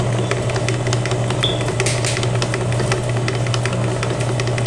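Electric stand mixer running steadily with a low hum, its beater turning thick cake batter in a stainless steel bowl, with many light irregular ticks.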